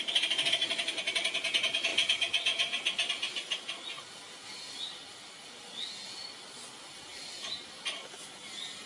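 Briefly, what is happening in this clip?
Cheddar Models Iver live steam garden-railway locomotive running past close by, its exhaust chuffing in a fast, even beat over the rattle of its running gear.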